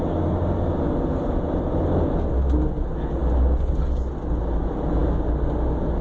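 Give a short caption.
Cabin sound of a 2015 Prevost commuter coach under way: a steady low engine drone with road and tyre noise.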